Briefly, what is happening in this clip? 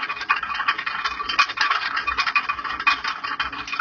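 Water-powered stone flour mill running: a continuous, fast, even rattle from the grain hopper's wooden feeder knocking against the turning upper millstone as it shakes grain down.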